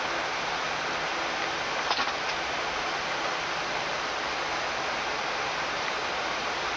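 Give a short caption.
Steady rushing flight-deck noise of a Boeing 787-9 taxiing, the airflow of the cockpit ventilation and the engines at taxi power.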